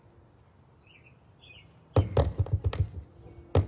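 Loud amplified pops and thumps through the PA speaker: a quick run of about half a dozen about two seconds in, then a single one near the end. This is the sound of the guitar's cables and connections being handled while the sound system has a power problem. Faint bird chirps come before them.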